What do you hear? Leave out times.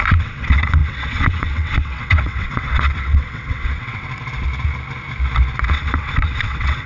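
Ski-Doo MXZ 670 snowmobile's two-stroke Rotax engine running through an aftermarket Walker exhaust can.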